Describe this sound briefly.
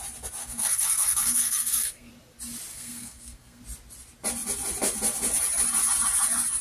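Pen scratching across drawing paper in quick shading strokes. The strokes come in three faint spells.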